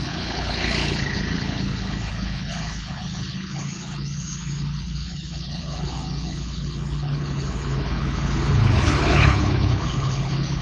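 Street traffic heard from inside a parked car: a steady low engine hum, with a motorbike passing close and loudest about eight and a half to nine and a half seconds in.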